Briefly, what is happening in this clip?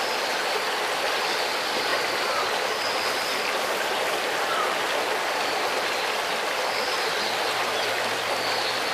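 Steady rush of a small river's flowing water.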